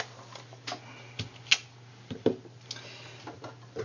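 A clear acrylic stamp block and craft supplies are handled on a tabletop, giving about half a dozen light, irregular clicks and taps, the sharpest about one and a half seconds in.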